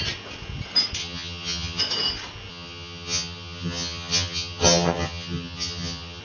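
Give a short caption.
Curved steel flat bars being set into a steel window-grill frame on a concrete floor: irregular metallic clinks and knocks, some ringing briefly.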